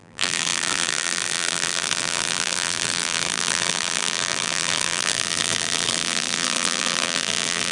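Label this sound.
impact wrench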